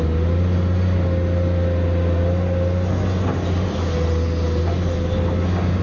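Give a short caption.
Komatsu PC210 excavator's diesel engine running steadily under working load, with a wavering whine above its hum as the arm and bucket move through the sand.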